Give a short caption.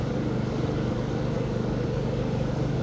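Ferry engine-room machinery running: a steady, loud drone with held low hum tones.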